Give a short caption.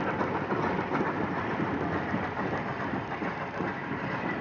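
Bulleid air-smoothed Pacific steam locomotive hauling a passenger train past.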